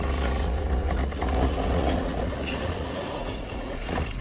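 Takara Tomy B-185 Vanish Fafnir, a left-spinning Beyblade, spinning on a plastic stadium floor with a low steady hum that slowly fades as the top loses speed.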